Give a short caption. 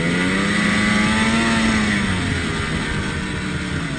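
Ski-Doo Rev snowmobile engine running under way.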